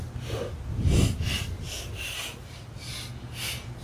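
Hand ratchet with a 10 mm socket loosening motorcycle cam-holder bolts, its pawl clicking in short bursts on each back-swing, repeating about once or twice a second over a low steady hum.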